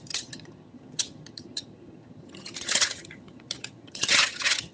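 Parchment paper rustling and crinkling on a baking sheet as soft baked apple halves are lifted and flipped over by hand, in a few short crackles, the longest near the end.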